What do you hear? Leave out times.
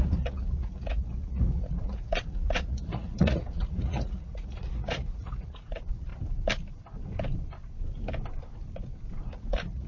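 Car driving slowly over a rough dirt road, heard from inside the cabin: a low road rumble with frequent irregular knocks and rattles as the vehicle jolts over the bumps.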